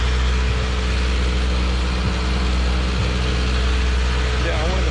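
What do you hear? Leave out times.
Steady low mechanical drone of an idling engine that does not change in pitch, with voices in the background.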